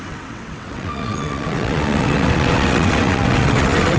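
Street traffic noise, vehicle engines and road rumble, fading in and growing steadily louder from about a second in.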